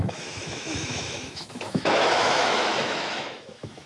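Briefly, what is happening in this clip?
Someone blowing hard into a latex balloon to inflate it.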